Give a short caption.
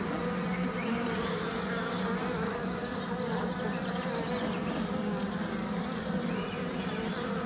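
Honeybees buzzing on an open mating-nuc frame: a steady, even hum of many wings.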